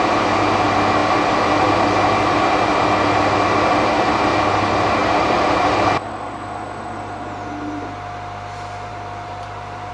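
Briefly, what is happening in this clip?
Harrison 190 lathe running while a lapped carbide insert takes a finishing facing cut across a spinning brass disc. A few clicks come as it is set going.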